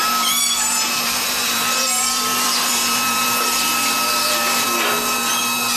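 Two-post car lift's electric hydraulic pump motor running steadily as it raises the car, a constant motor whine with a steady hum beneath it.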